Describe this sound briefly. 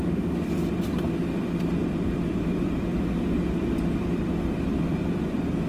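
Steady running noise of a car heard from inside the cabin while driving: engine and tyre hum with a constant low drone.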